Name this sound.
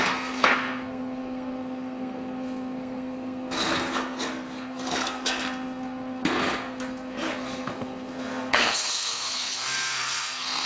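steel parts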